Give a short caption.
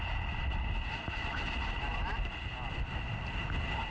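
Wind rumbling on the microphone and water sloshing around feet wading through shallow water, with a faint steady high whine in the background.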